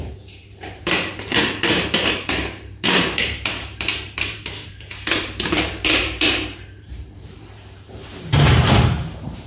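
White plastic colander knocked over and against a plastic mixing bowl, about three sharp taps a second, as boiled chard is shaken out of it; one heavier thump near the end.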